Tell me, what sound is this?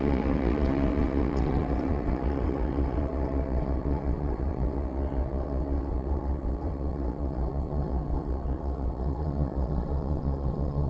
Sound effects > Other mechanisms, engines, machines
CMPTDriv PC Turns On, Running, Turns Off Nicholas Judy TDC
A PC turning on, running and turns off.
pc, Phone-recording, run, turn-off, turn-on